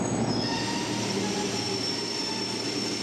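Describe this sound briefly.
JR East 205 series 3100 electric commuter trains running through an underground station, echoing in the tunnel.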